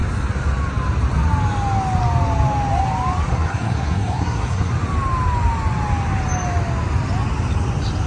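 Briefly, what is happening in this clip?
An emergency vehicle siren wailing.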